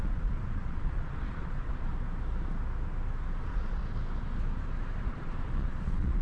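Steady low outdoor rumble with a band of hiss above it, even in level throughout, with no thunderclap or other sharp sound.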